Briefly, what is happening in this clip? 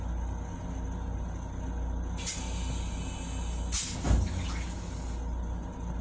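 Steady low rumble of a Long Island Rail Road M7 railcar, heard inside its restroom.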